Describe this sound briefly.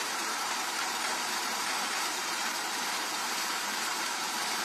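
Small electric chaff cutter running steadily, with louder surges of chopping and rustling each time a bundle of dry straw is fed into its blades.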